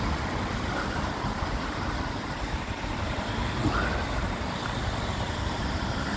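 Road traffic going by: a steady rumble of car engines and tyres.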